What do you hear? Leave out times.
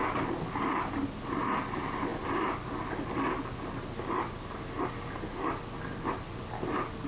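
A mouthful of stacked Pringles potato crisps being chewed close to the microphone.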